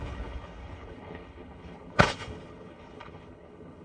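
Daytime aerial firework shells bursting overhead: the long rumbling echo of a blast dies away, then a second loud bang about two seconds in rolls off in its own echo, with a few fainter cracks around it.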